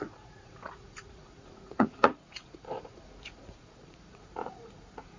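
Close-miked eating and drinking: a sip from a mug at the start, then scattered short mouth clicks and smacks, the sharpest pair about one and a half seconds in.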